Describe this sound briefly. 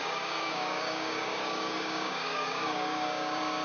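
Shark IZ320EUT cordless stick vacuum running at its lowest suction setting, its DuoClean floor head pushed over carpet: a steady motor whine over the hiss of airflow, shifting slightly in pitch as it moves.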